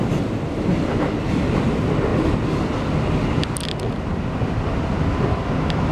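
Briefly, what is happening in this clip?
Keikyu New 1000 series electric train with a Mitsubishi full-SiC VVVF inverter pulling away from a stop and accelerating, heard from inside the car.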